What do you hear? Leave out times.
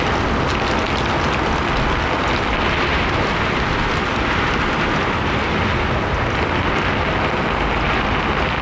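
Steady rain falling on a rooftop, an even soft hiss with individual drops pattering through it.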